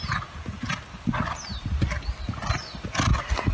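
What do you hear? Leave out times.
A horse galloping on turf.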